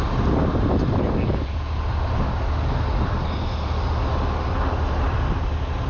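Emergency vehicles' diesel engines idling: a steady low rumble with a constant hum.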